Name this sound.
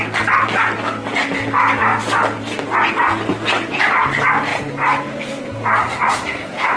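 dog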